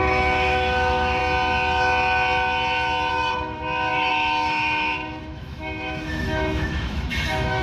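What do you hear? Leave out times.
Multi-chime locomotive air horn sounding over the rumble and wheel clatter of a passing freight train.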